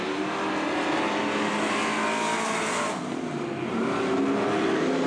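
Several dirt-track racing trucks' engines run hard at speed around the track, their pitch rising and falling as they pass. The sound dips briefly a little past halfway, then swells again as trucks come near.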